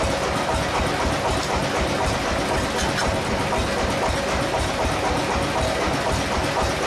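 Bandsaw mill's engine running steadily between cuts, a constant drone with a fast low pulsing and a steady hum over it.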